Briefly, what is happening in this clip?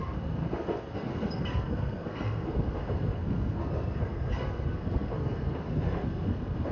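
Diesel railcar running along the line, heard from inside the passenger car: a steady low rumble of engine and wheels on the rails, with scattered light clicks.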